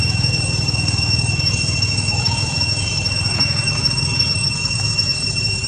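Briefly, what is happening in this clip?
A steady low rumble with a constant high-pitched whine over it, unchanged throughout.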